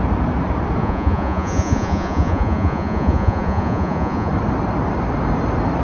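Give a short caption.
Electric commuter train pulling into a station platform and slowing, a steady rumble of wheels and running gear.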